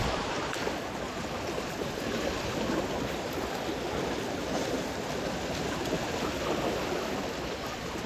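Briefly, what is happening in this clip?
Small sea waves washing and splashing against the boulders of a rock jetty, a steady surging wash, with wind buffeting the microphone.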